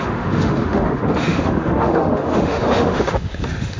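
Wind buffeting the microphone of a handheld camera carried by a runner heading into a headwind: a steady, fairly loud rush that eases briefly near the end.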